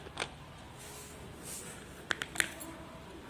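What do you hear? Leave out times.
Sheets of paper being handled and a crayon working on a drawing: light rustles, a few short taps and scratches.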